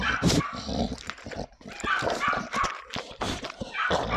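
A dog whining and giving short barks, eager and begging while being hand-fed bread. The calls come in a string of short bursts, the loudest about half a second in.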